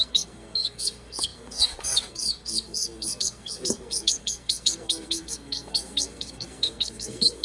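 Baby chicks peeping: a fast, continuous string of short, high cheeps, several a second.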